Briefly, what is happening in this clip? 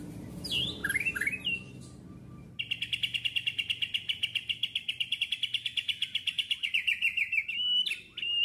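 White-rumped shama singing: long, fast rolling trills held at one pitch, broken up by short sharp whistled notes.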